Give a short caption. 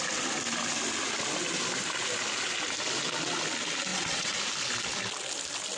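Small, very tall waterfall: a steady rush of falling and splashing water.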